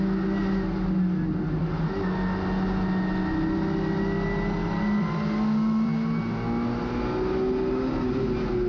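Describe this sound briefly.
Vauxhall Nova rally car's four-cylinder engine worked hard under racing load, heard loud from inside the cabin, its note rising and dipping with the throttle.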